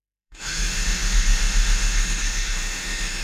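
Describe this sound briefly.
Ryobi cordless drill boring out a bigger hole in a silicone ear.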